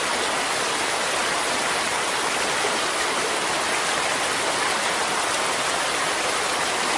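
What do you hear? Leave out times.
Thin stream of liquid trickling steadily into a glass beaker of strawberry extract, during the precipitation step of a strawberry DNA extraction.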